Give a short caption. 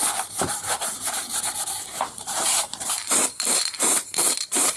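Hand wet-sanding of an oiler's grey-coated sheet-metal can with a small piece of sandpaper.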